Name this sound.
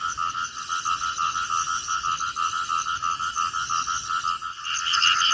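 frogs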